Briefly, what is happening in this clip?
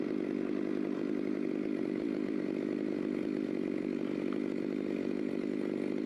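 Chainsaw felling a beech tree.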